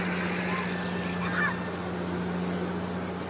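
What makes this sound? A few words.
amusement ride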